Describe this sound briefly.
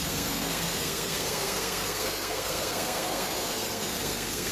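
High-pressure washer lance spraying a jet of water onto a car's wheel and wheel arch, rinsing off snow foam and loosened dirt. A continuous hiss of spray with a steady low hum underneath.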